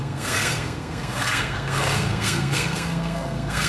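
A tool scraping across the rendered concrete underside of a staircase in a series of separate rasping strokes, over a steady low hum.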